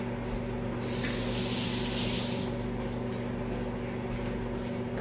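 Kitchen tap running briefly, a hiss of water lasting about a second and a half, as a lemon is rinsed under it, over a steady low appliance hum.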